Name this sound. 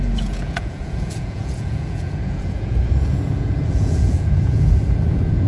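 turn signal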